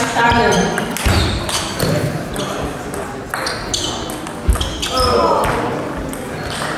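Table tennis ball clicking off the bats and table during a rally in a large sports hall. A voice calls out near the start and again about four and a half seconds in.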